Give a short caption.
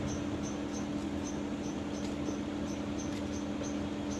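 A motor scooter rides up and idles.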